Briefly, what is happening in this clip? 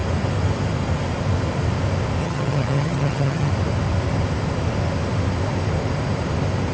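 Steady low rumble and hiss of an Airbus A320 full flight simulator's cockpit noise: the simulated sound of the airliner flying on one engine, with engine number one shut down.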